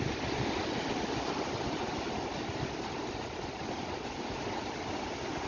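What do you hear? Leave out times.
Low ocean waves breaking and washing up over a flat sandy beach: a steady wash of surf that swells gently now and then.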